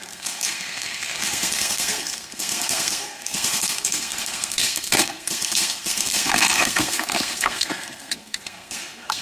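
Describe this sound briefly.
Airsoft guns firing in repeated bursts of rapid shots, with single sharp cracks in between.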